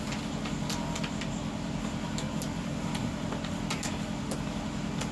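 Steady low hum of room noise with a few faint scattered clicks.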